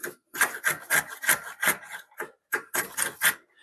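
Wooden shoulder plane taking quick short strokes across pine end grain, a dry scraping rasp about three or four times a second with a brief pause midway. The blade is cutting the soft end grain.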